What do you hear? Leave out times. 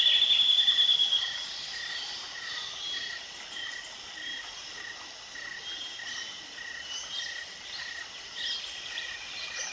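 Birds and insects calling.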